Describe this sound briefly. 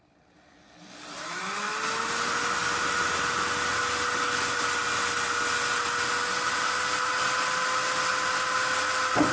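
Electric hand drill spinning up with a rising whine.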